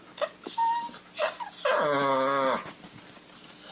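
Bichon frise whining: a short high squeak about a second in, then a louder drawn-out whine lasting about a second.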